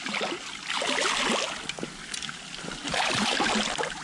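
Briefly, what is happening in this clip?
A hooked largemouth bass thrashing and splashing at the water's surface during the fight, in several short, irregular bursts.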